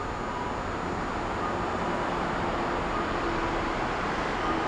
Hanazono train station, Kyoto - broken halogen, fast train passing